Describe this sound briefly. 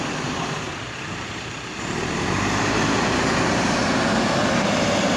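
Diesel engine of a JCB 3DX backhoe loader running as it works soil.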